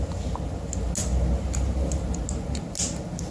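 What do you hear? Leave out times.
A few sharp clicks and light knocks from a touch lamp's plastic bulb holder and metal base being handled.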